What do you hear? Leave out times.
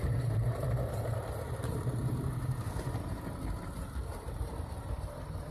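O gauge model N7 tank locomotive running steadily along the track, its ABC gearbox and Maxon motor giving a quiet, even mechanical running sound with wheel noise on the rails.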